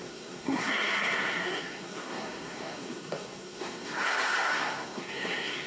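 A woman's heavy breathing under exertion during a leg-lift exercise: two audible breaths, one about a second in and a louder one about four seconds in, over a faint steady hum.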